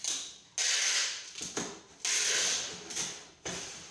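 Packing tape pulled off a handheld tape gun across a cardboard box: two long strips unrolling, about a second in and again past the middle, with shorter rasps between as the tape is pressed down and cut.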